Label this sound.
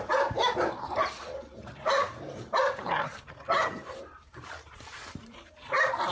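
puppy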